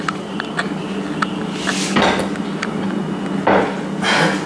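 Kitchen handling sounds while salt is added from a canister to a stainless steel pot of soaking black beans: small clicks and two sharper knocks of pot and canister, and a short rustling hiss near the end.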